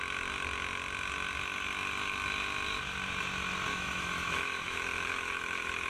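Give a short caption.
A single-cylinder four-stroke clone racing kart engine fitted with a blue restrictor plate, running hard under racing load and heard from an onboard camera.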